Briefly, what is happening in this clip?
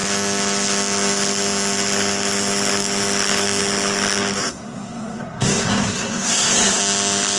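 AC TIG welding arc on an aluminium exhaust pipe: a steady buzzing hiss as the seam is welded.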